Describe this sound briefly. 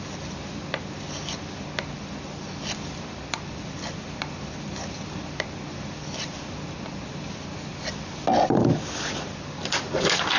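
Knife blade being stropped and honed by hand: light, regular rubbing strokes of the steel over a strop and a sharpening stone.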